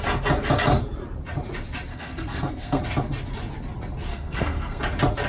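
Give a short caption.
Irregular metal clicks and light knocks of a spanner and the pipe union fittings as a diaphragm gas meter is fitted to the pipework, over a soft breathy noise.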